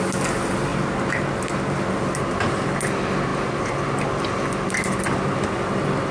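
A few faint, scattered clicks and taps of a small plastic bottle cap being worked by hand, over a low steady hum.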